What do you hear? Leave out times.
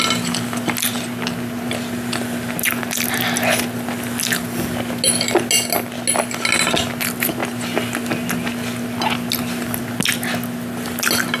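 Metal fork clinking and scraping on a clear glass plate, irregular sharp clicks and short scrapes, as the last noodles and egg crumbs are gathered up and eaten. Soft chewing is heard between the clinks.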